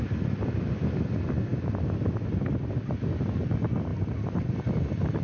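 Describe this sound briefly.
Wind buffeting the microphone of a camera moving through traffic, over the steady drone of small motorcycle engines.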